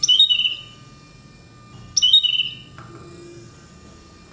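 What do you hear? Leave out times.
Recorded bulbul tweet played by a LEGO Spike Essential bird robot's program.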